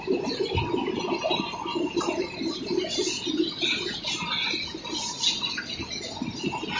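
Aquarium aeration and filters bubbling and running steadily, with a faint steady hum and a few brief hisses midway.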